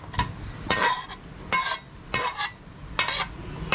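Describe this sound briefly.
Cutlery clinking and scraping against a plate or bowl, about a dozen light, short knocks at irregular spacing.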